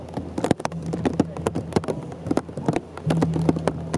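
Heavy rain striking an umbrella: a dense run of sharp, irregular taps. A steady low hum starts about a second in and breaks off briefly near the three-second mark.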